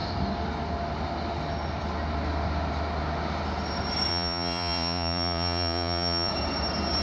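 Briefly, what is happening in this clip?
Diesel trains idling at a station platform with a steady, deep engine drone.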